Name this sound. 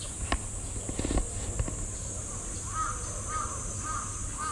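bird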